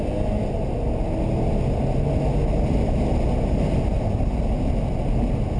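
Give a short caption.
Inside the cabin of a 2008 Subaru Legacy GT: engine and road noise.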